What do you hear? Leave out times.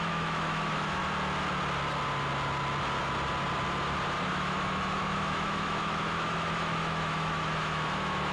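Sport motorcycle engine at road speed, heard from a camera mounted on the bike. Its note rises and falls slowly over a steady rush of wind.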